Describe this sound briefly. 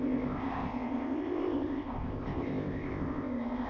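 Honda K20 four-cylinder engine of a DC2 Integra Type R at full track pace, heard from inside the cabin.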